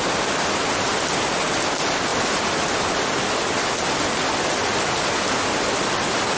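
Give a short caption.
Steady rainfall, an even, unbroken hiss of rain.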